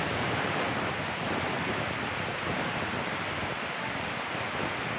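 Aluminium stovetop pressure cooker blowing its whistle: a loud, steady hiss of steam venting from the weight valve, the sign that the cooker has come up to pressure.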